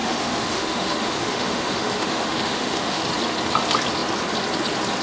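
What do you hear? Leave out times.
Steady sizzling hiss of beef patties frying in a pan, with a few light taps and clicks as a spatula and toppings are set on a wooden cutting board.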